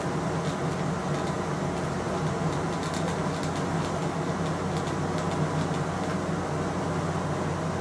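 Steady low mechanical hum, with a few faint light clicks between about three and five and a half seconds in.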